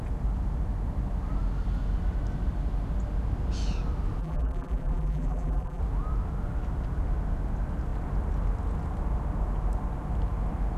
Mayflower Park soundscape
Distant gulls, boats and traffic.
Zoom F3, Pluggy XLR mics